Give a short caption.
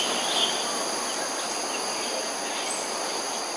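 A steady insect chorus of several high, unbroken tones over a constant background hiss, with a few short sharp chirps or clicks.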